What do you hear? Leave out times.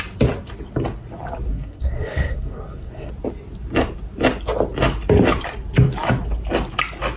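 A person chewing a mouthful of noodles and vegetables close to the microphone, with many small irregular wet clicks and smacks.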